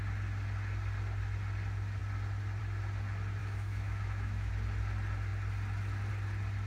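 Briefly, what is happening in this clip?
Steady low hum with a faint even hiss over it, unchanging throughout: background room noise, with no sound from the eyeliner itself.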